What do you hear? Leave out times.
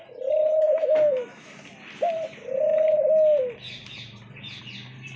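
White dove cooing over and over.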